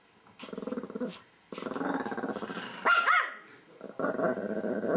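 Small dogs squabbling: long, rough growls in three stretches, broken by a sharp bark about three seconds in and another at the very end.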